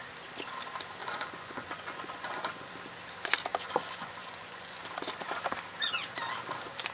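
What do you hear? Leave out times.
Small clicks and light rustling of paper and card price tags being handled and written on with a pen, with a few short squeaks that sweep down in pitch.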